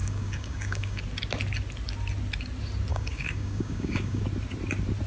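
A kitten eating raw meat from a plastic bowl, licking and chewing up the last scraps. The sound is irregular small wet clicks and smacks, the sharpest about one and a half seconds in.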